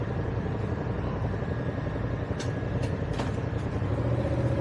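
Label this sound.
engine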